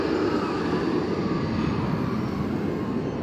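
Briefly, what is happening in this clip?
The Smiler, a Gerstlauer steel roller coaster: a train running through its inversions, a rumble of wheels on steel track.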